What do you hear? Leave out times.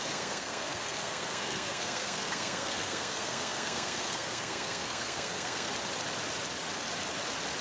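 Heavy thunderstorm rain pouring steadily, a dense, even rush of water without a break.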